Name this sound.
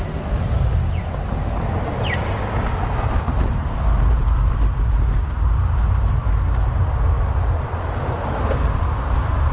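wind noise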